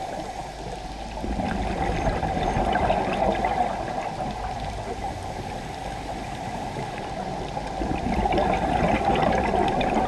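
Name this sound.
scuba bubbles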